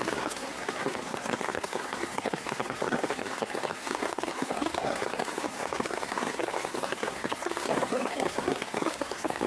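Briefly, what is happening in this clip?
Steady rain falling, with a dense patter of close drop hits.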